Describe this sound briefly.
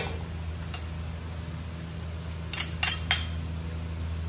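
Stainless-steel serving spoons clinking against an aluminium cooking pot as noodles are scooped out for a taste.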